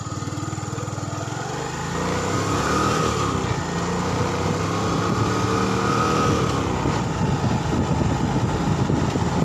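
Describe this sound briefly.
Motorcycle engine pulling away from idle.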